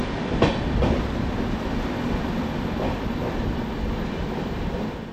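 Steady rumble of the Darjeeling Mail passenger train, with a few faint knocks in the first second or so. It cuts off abruptly just before the end.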